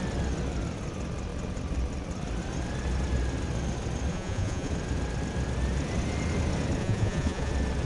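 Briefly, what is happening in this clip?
Radio-controlled toy trucks and a tracked excavator driving: electric motors and gearboxes whining, the pitch rising and falling as the throttle changes, over a steady low engine-like rumble.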